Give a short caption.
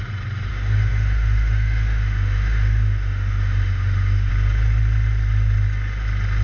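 Go-kart engine idling right under the onboard camera, steady.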